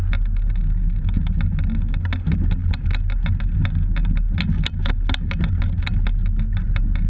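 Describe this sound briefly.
A double sculling boat under way, heard through a camera fixed to the boat: a loud, steady low rumble of wind and water on the microphone, with frequent sharp clicks and knocks from the boat and its oars.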